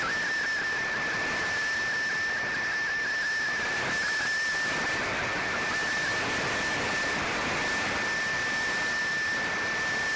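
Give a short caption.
Shortwave receiver audio of an MFSK digital-picture transmission.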